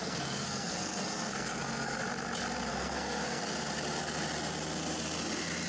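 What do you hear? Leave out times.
Diesel engines of a mini excavator and a dump truck running, the excavator's engine note rising and falling under hydraulic load as it swings and dumps soil into the truck bed.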